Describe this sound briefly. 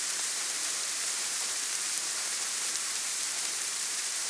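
Soft rain falling steadily, an even hiss with no thunder and no separate drips standing out.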